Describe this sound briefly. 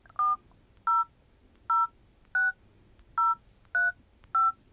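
Smartphone dialer keypad playing a short two-tone DTMF beep, with a faint click, for each key pressed. The key presses come in quick runs.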